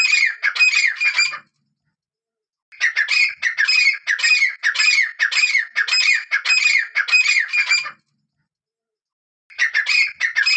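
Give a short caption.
Grey francolin calling, the hunters' lure call.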